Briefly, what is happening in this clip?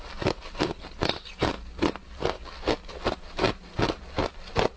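Clear ice being bitten and chewed.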